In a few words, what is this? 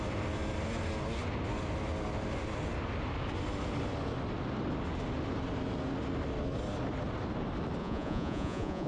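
motor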